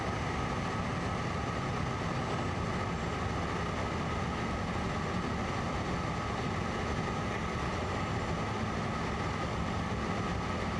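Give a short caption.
Steady cabin noise of a Learjet 55 during its landing approach: the twin turbofan engines and the airflow rush, a constant drone with a steady higher tone over it.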